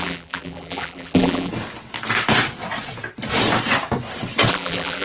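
Cardboard packaging being handled: box flaps scraping and folding back and inner cardboard boxes being shifted, a string of irregular rustling scrapes and light knocks.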